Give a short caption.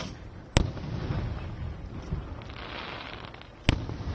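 Aerial fireworks shells bursting: six sharp bangs spaced unevenly over a low rumble.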